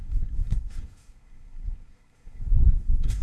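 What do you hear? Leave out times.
An acrylic cutter scoring a plexiglass sheet along a wooden straightedge, giving sharp scraping clicks, mixed with bouts of low thudding and rumbling from handling the sheet.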